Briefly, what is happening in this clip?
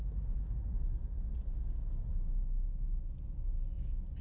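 A car driving along, with the engine running and a steady low road rumble.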